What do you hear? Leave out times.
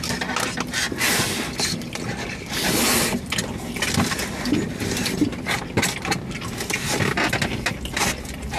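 Two people eating takeout: utensils clicking and scraping against the food containers, packaging rustling and chewing. There are a few sharper clacks.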